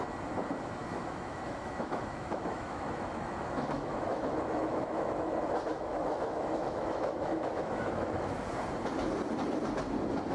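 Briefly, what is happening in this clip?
Hiroshima Electric Railway 3700-series resistance-controlled tram running along the line: a steady rumble of wheels on rail with a faint steady high tone, the traction motor barely audible.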